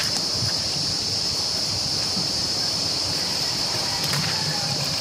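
Steady high-pitched chorus of insects chirring without a break, with a couple of faint wet squelches from grated coconut being squeezed by hand to press out coconut milk.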